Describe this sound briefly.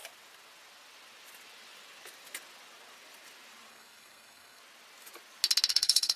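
Rapid, evenly spaced rattling taps of a wooden stick rapping a sprue former set in a sand casting mold, loosening it in the sand so it can be drawn.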